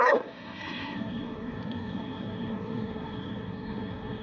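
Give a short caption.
Pit bull terrier barking in short, sharp barks in three bursts.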